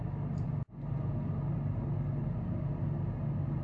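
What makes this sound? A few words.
vehicle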